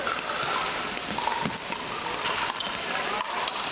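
Pickleball paddles striking plastic balls: scattered sharp pops from several courts, over the hum of players' voices in a large sports hall.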